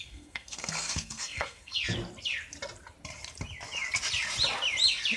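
Chickens calling: a run of short, high, falling cheeps that comes thicker in the second half. Under them, a few soft knocks as chicken pieces are packed by hand into a green bamboo tube.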